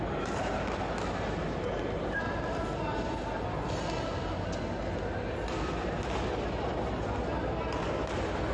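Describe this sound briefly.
Badminton rally.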